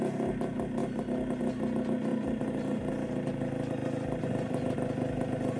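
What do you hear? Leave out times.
Suzuki Shogun's two-stroke single-cylinder engine, running on a newly fitted iridium spark plug. It is revved.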